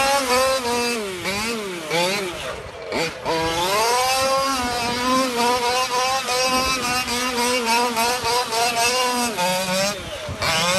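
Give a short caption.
The 32cc two-stroke engine of a 1/5-scale Losi Mini WRC RC car, fully modified and fitted with a Bartolone tuned pipe, revving up and down over and over as the car is driven.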